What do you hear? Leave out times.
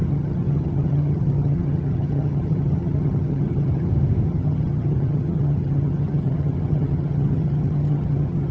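Boeing 747 engines and airflow heard from inside the cabin during the climb after takeoff: a steady, loud, low rumble.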